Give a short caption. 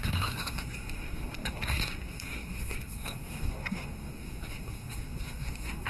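A small metal tool scraping and prying pressed eyeshadow out of plastic compacts: irregular scratching with many sharp clicks and taps, and a few louder clicks now and then.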